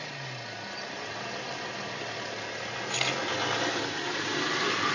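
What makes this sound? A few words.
vehicle engine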